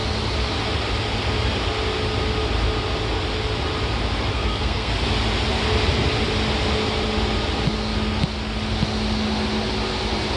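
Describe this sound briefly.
Seibu old 2000 series electric train running steadily: constant rumble of wheels on rail with a steady motor and gear hum.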